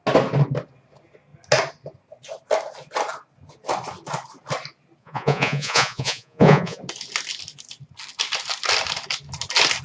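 Trading card box being opened and its plastic-wrapped pack handled: wrapping crinkling and tearing, with cardboard and plastic rustling in irregular bursts. A louder knock comes about six and a half seconds in.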